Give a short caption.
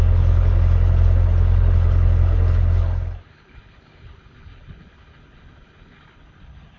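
Narrowboat's diesel engine running steadily at cruising speed, a loud low hum.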